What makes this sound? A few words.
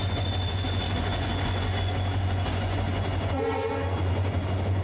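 diesel train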